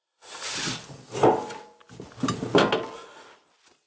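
Steel mower cutter deck being pushed and scraped into place under a small tractor's chassis: metal clanking and grating against metal and wood in three bursts, one with a brief metallic ring.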